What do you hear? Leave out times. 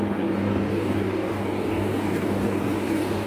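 A steady low machine hum with an even background hiss, unchanging throughout.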